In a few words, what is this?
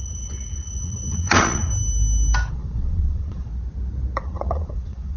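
lathe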